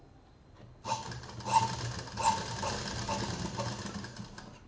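Sewing machine running, stitching through cotton fabric; it starts about a second in and stops just before the end.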